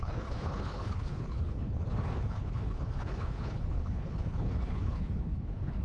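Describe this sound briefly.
Wind buffeting the microphone of a skier going downhill.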